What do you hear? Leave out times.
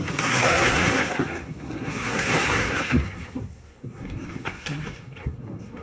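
Panasonic top-loading washing machine agitating a load in water, the pulsator driving the wash water and clothes round in rhythmic sloshing surges.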